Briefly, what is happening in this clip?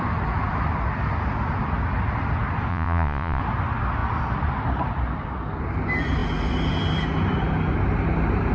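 Electric commuter train pulling into a station over steady road-traffic noise.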